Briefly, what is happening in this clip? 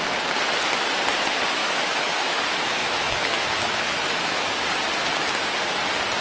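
Heavy summer downpour falling steadily through a weeping willow: a dense, even hiss of rain.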